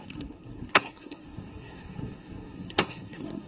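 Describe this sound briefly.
Thick ice on an animal watering container being struck and broken up.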